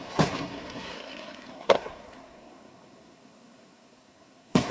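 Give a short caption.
Aerial firework shells bursting.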